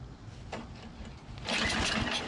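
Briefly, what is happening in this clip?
Tecumseh Snow King 5 hp engine on a Craftsman 522 snowblower being pull-started cold on full choke after two years of storage.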